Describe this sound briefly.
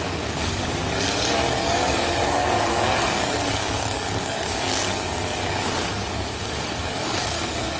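Several demolition-derby pickup trucks' engines revving hard, rising and falling in pitch over and over, with a few sharp bangs as the trucks hit each other.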